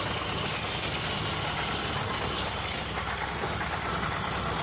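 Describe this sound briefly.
High-pressure washer running steadily, its pump motor humming under the hiss of the water jet as foam is rinsed off a car.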